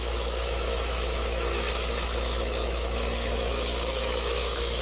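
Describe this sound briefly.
Lot-O vibratory rock tumbler running with agates and ceramic media in the polish stage.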